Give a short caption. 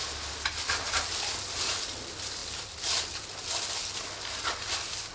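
Boning knife cutting and scraping along bone through raw pork, with plastic-gloved hands handling the meat on a steel table: short, irregular scrapes and rustles over a steady hiss and low hum.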